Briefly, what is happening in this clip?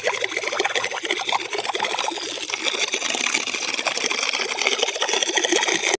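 Air from a deflating balloon escaping underwater behind a floating plastic-bottle boat: a rapid, steady bubbling sputter that pushes the boat along.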